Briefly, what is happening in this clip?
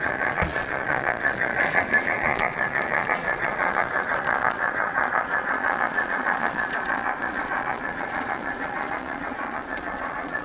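OO gauge model steam locomotive and coaches running along the track.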